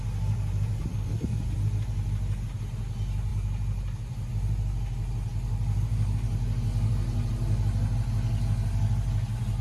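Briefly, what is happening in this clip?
1956 Ford F100 custom pickup's engine idling steadily with a deep, even low hum.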